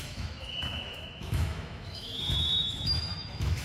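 Athletic shoes squeaking on a hardwood gym floor as volleyball players shift position, with several dull thuds in a large echoing hall.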